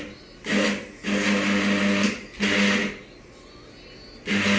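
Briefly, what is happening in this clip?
Stepper motors of a DIY motion-control camera slider rig running backwards, giving a steady pitched hum.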